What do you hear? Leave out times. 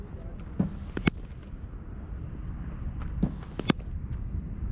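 Cricket net practice against a bowling machine.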